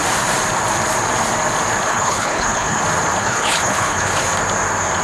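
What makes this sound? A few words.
DVD case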